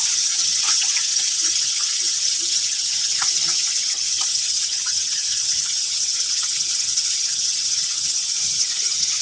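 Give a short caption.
Tengra fish frying in hot oil in a karai: a steady sizzle with scattered small pops and crackles.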